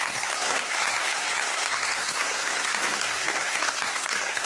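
Studio audience applauding, many hands clapping at once at a steady level.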